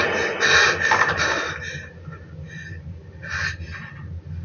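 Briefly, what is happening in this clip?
Horror film soundtrack playing in a cinema, gone quiet.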